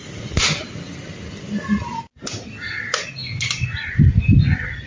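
Crows cawing in short calls, with one sharp pop from a wood fire about half a second in and a few low thumps near the end.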